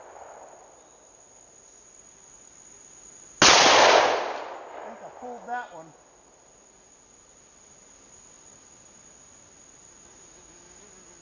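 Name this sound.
shotgun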